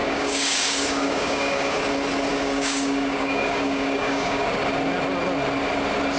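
Train running steadily with a constant hum, with two short hisses, one about half a second in and a briefer one about three seconds in.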